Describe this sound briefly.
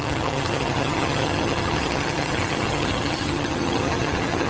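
Fiat 850 tractor's diesel engine running steadily under load as it tows a loaded trailer through floodwater, with water churning around the wheels.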